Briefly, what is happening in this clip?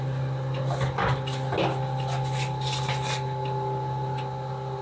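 Scattered light clicks and knocks of small containers and lids being handled as spices are added to a glass jar of chopped vegetables.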